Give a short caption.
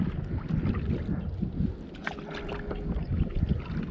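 Stand-up paddleboard paddle dipping and pulling through calm water, with repeated small splashes and drips.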